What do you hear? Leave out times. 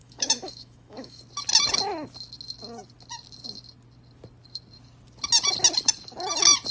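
Yorkshire terrier puppy chewing a rubber squeaky toy, setting off high squeaks in bursts.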